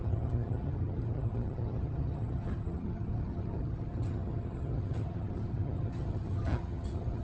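Scania K320UB city bus heard from inside the passenger cabin while driving: a steady low engine and drivetrain rumble with road noise. A few light clicks or rattles come about halfway through and near the end.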